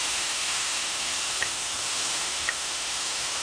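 Long beans, squash chunks and sliced shallots sizzling as they sauté in a hot frying pan: a steady hiss, with a couple of faint clicks about one and a half and two and a half seconds in.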